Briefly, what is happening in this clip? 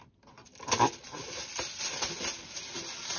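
A kitchen knife chopping through apple onto a plastic cutting board.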